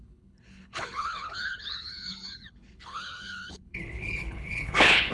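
Cat meowing: two drawn-out, wavering, raspy meows, followed near the end by a loud, short hissing burst of noise.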